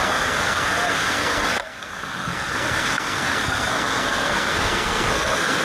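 Steady rushing roar of a nearby waterfall. About two seconds in a sharp click is followed by a brief drop in the sound, which swells back over a second or so, and a smaller click comes a little later.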